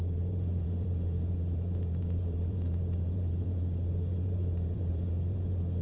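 Steady low drone of a Mooney M20C's four-cylinder Lycoming O-360 engine and propeller in flight, heard inside the cabin.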